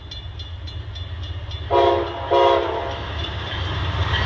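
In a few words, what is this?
train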